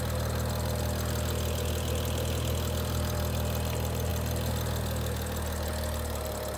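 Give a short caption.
BMW N55 turbocharged 3.0-litre inline-six idling steadily.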